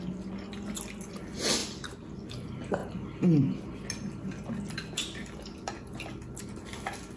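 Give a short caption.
A person chewing and slurping spaghetti, with many small wet mouth clicks.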